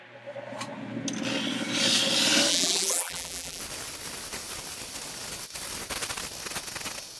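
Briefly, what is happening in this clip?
A stone being ground and polished on the wet 1200-grit wheel of a six-wheel combination lapidary cabbing machine.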